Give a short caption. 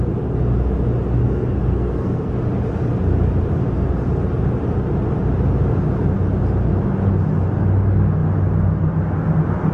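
Diesel locomotive engine running under the steady rumble of a passing passenger train.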